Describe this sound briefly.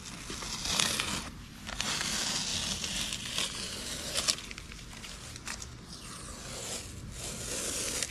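Blue masking tape being handled on a car's quarter glass: several stretches of ripping and rubbing noise as tape is pulled and smoothed down by hand.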